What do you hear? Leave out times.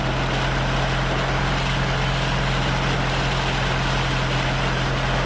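Sailboat's engine running steadily at constant speed: a low, even drone under the rush of wind and water.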